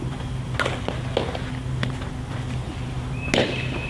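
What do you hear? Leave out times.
Softball catch: several sharp pops of the ball smacking into leather gloves.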